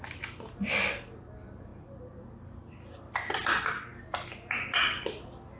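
An African grey parrot's beak clicking, scraping and nibbling at plastic over-ear headphones, with rustling as it tugs at them. A short rustle about half a second in, then a busy run of sharp clicks and scrapes in the second half.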